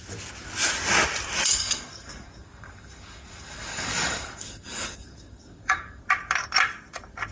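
Small metal parts clicking and scraping as the bung is worked out of the bell housing and the timing pin is tried in, by hand under the vehicle. A sharp metallic click about one and a half seconds in is the loudest sound, and a quick run of lighter clicks follows near the end.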